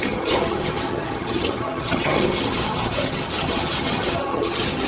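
Steel-wool scourer scrubbing a wet, soapy glass gas hob top, a steady rough rubbing in repeated strokes as the sticky grime is scoured off. A single sharp knock about two seconds in.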